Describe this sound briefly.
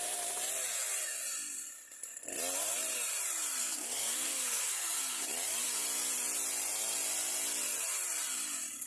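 Two-stroke chainsaw at high revs ripping boards lengthwise.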